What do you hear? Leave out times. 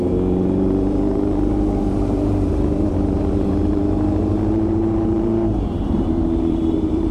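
Kawasaki Z900's inline-four engine under way, picked up by a helmet-mounted camera.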